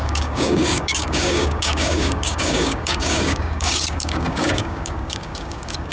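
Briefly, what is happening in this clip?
Hand file rasping in repeated short strokes over the raker depth gauges of a 404-pitch saw chain, taking down rakers that stand too high.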